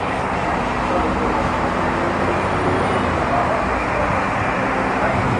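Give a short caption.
Steady road traffic noise with a low, even engine hum underneath.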